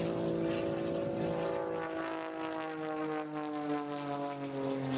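Pitts S-2S Special aerobatic biplane's piston engine and propeller droning in flight, the note sliding steadily lower as the aircraft manoeuvres.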